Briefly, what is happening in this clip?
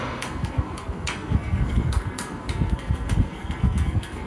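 Scattered sharp clicks and taps of kitchen utensils on dishes, over a steady fan-like hum.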